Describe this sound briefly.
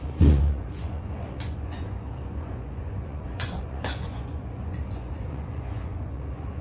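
Kitchen handling sounds over a steady low hum.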